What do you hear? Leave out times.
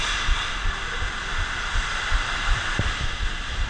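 Camera handling noise: an uneven low rumble with rustling, and a few sharp clicks as a fabric backpack is handled.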